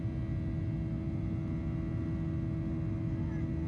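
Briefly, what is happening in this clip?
Cabin noise inside a Boeing 737-800 in flight: steady rumble from its CFM56-7B turbofan engines and the rushing air, with a few steady hum tones on top.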